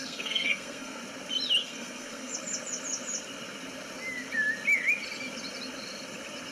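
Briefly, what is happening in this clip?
Several songbirds singing and calling, with short chirps, whistled phrases and quick trills. They sound over a steady rush of falling water.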